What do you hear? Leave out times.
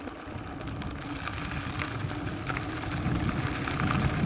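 Mountain bike rolling down a loose dirt and gravel road: tyre noise on the gravel.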